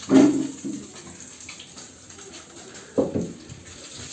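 Water running from a kitchen tap in a steady hiss, with two knocks of cookware: a loud one just after the start and another about three seconds in.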